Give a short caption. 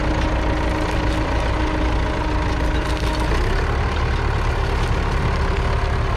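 1963 Massey Ferguson 65's 3.3-litre four-cylinder diesel engine running steadily.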